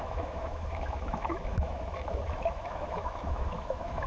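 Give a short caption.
Muffled underwater noise picked up by a submerged camera: a steady low rumble of moving water with a wavering mid-pitched hum and scattered faint clicks and gurgles.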